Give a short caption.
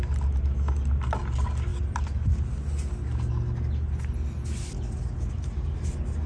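Small clicks and handling noise of a wire crimping tool and insulated crimp connectors being worked onto wires.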